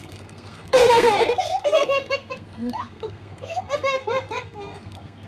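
A young girl laughing: a loud, high-pitched fit of laughter about a second in, followed by further runs of laughing.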